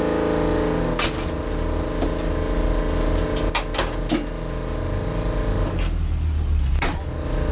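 Renault Clio Cup race car's engine idling steadily, heard from inside the stripped cabin as a low rumble, with several sharp clicks and knocks from someone working in the cockpit, a cluster of them near the middle.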